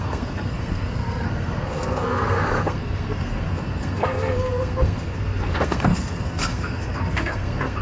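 Backyard hens clucking with short, drawn-out calls, over a steady low background rumble, with a few sharp taps, the loudest about five and a half seconds in.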